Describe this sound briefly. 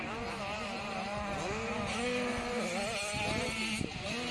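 Several two-stroke 85 cc motocross bikes racing, their engines revving up and down over one another, with a steady low hum underneath.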